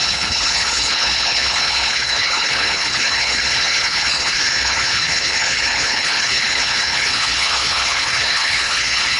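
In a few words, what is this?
grinding wheel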